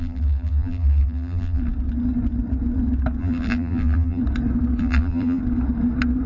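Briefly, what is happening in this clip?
Riding noise from a camera mounted on a moving bicycle: a steady low rumble of wind and tyres rolling on the road. Scattered light clicks and rattles from the bike come through over it.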